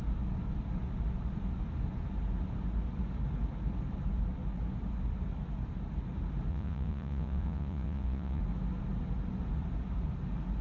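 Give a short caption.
Steady low rumble of a car's engine and tyres, heard from inside the cabin in slow, heavy traffic.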